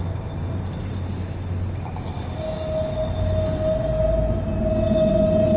open improvisation session at Teufelsberg on a fine winter day with Patrick, Natasha, Dusan, Luisa and John